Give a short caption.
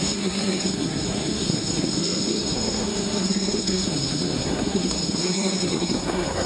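Multirotor drone's electric motors and propellers heard from a camera on its own frame.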